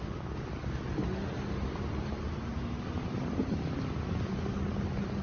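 Outdoor traffic rumble, with the low steady hum of a vehicle engine setting in about a second in.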